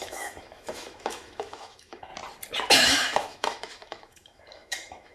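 Eating at the table: cutlery clicking against bowls amid slurping and mouth noises from a meal of noodles and soup. One loud, sharp burst of breath about three seconds in stands out above the rest.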